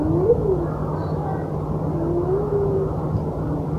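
A steady low hum with two faint pitched, voice-like glides over it: one rising and falling near the start, a slower, flatter one in the middle.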